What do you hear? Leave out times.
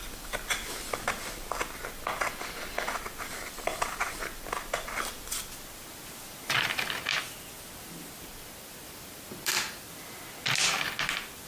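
Hook knife paring a shallow hollow in an oak blank: short, irregular scraping cuts of the blade across the wood grain.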